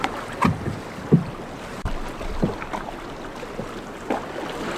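Steady rushing of a fast, swollen river, with scattered short knocks and splashes of paddles as a canoe is pushed off the bank and paddled.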